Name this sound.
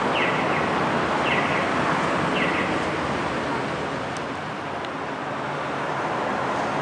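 traffic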